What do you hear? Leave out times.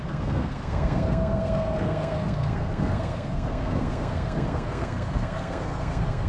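Boat running across choppy lake water, with wind buffeting the microphone.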